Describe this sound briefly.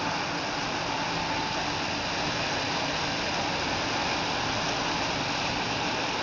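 Brush roller washing machine running, its spray nozzles jetting water onto the turning brushes.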